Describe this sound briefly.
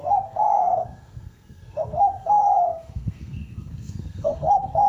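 Spotted dove (derkuku) cooing.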